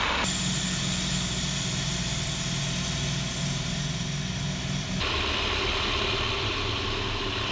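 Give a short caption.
Warbird piston engines heard in flight from onboard cameras: the F4U-4 Corsair's Pratt & Whitney R-2800 radial and the P-38 Lightning's twin Allison V-1710 V12s, a loud steady drone.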